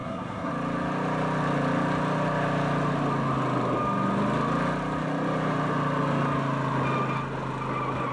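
Pontiac GTO's V8 held at high revs in a burnout, the rear tyres spinning and squealing on asphalt. The sound swells over the first second, then holds steady.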